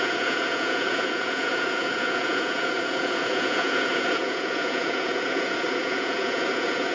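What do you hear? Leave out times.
Handheld gas torch on a gas canister burning with a steady, even hiss, its flame heating a steel cutting tool and carbide tip for silver brazing.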